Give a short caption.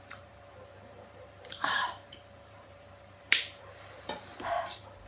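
Close-miked eating of spicy instant noodles.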